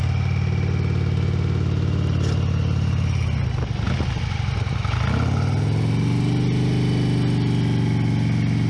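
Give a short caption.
Large touring motorcycle's engine running in first gear at walking-to-jogging pace through tight turns.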